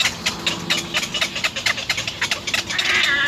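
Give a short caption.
Little egret chicks making rapid clicking begging calls in the nest.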